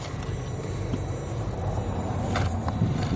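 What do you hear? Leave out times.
Axial XR10 radio-controlled rock crawler working over rock: a faint steady whine from its electric drivetrain.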